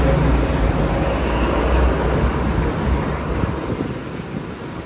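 A motor vehicle passing close by in city street traffic, its low rumble fading away after about three and a half seconds.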